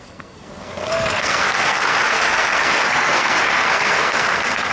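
Tennis crowd applauding at the end of a point. The clapping builds about a second in and then holds steady.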